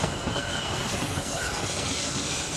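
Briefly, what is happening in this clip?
A freight train passing close by. The locomotive's note is heard first, growing louder and falling in pitch as it goes past.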